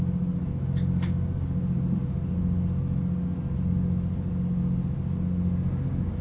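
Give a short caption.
Inside a Chiltern Railways diesel multiple unit running at speed: a steady low drone from the underfloor diesel engine and wheels on the rails, with a slow regular throb.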